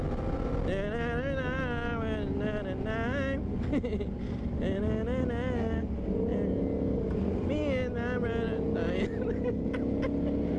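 Aprilia RS660 parallel-twin engine running under way at road speed, with wind rushing past the microphone.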